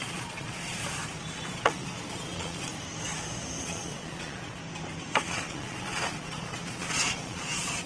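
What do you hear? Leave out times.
Close-up mouth sounds of eating wet slate pencil paste: sharp clicks and smacks.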